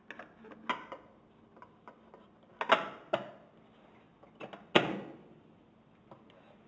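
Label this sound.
wrench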